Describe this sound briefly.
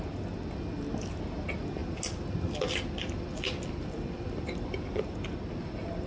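Biting kernels off a boiled ear of corn and chewing them: a few small wet clicks of chewing.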